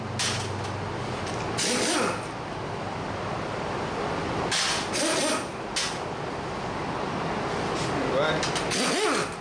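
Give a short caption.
Pneumatic impact wrench firing in a long series of short bursts with air hiss, spinning the nuts off the crankcase of an air-cooled VW 1600 engine being torn down.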